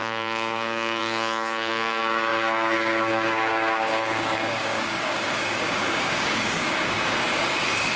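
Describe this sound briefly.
Twin Pratt & Whitney PT6A turboprops of a USAF MC-12W (Beechcraft King Air 350ER) running on the runway, a propeller drone over engine noise.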